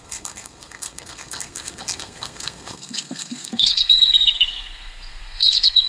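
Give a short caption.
Hawk screaming, a ferruginous hawk by its look.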